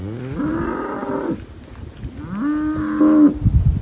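Cattle mooing twice: a first moo that rises in pitch and then holds, and a second, steadier moo starting about two and a half seconds in.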